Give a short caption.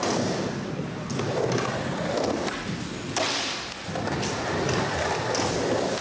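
Skateboard wheels rolling on wooden ramps, with the hard clacks and thuds of board impacts and landings.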